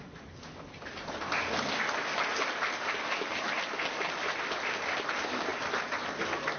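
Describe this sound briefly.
Audience applauding.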